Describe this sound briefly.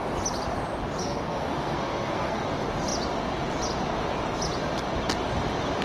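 Small birds chirping again and again in short, high calls over a steady outdoor rumble.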